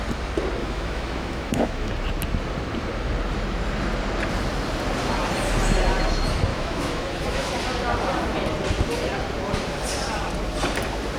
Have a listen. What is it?
Sound effects > Human sounds and actions
20250326 MercatSantAndreu Humans Commerce Quiet Nice
Urban Ambience Recording in collab with Martí i Pous High School, Barcelona, March 2025, in the context of a sound safari to obtain sound objects for a sound narrative workshop. Using a Zoom H-1 Recorder.
Nice, Humans, Commerce, Quiet